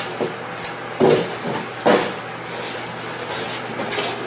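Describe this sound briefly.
Cardboard tissue box knocking and scraping on a wooden floor, pushed about by a cat with its head stuck inside it. The sound is a scatter of soft thumps and scrapes.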